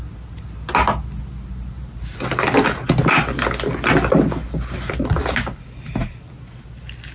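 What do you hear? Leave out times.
Small cosmetic jars and bottles clicking and knocking as they are picked up and set down in a drawer.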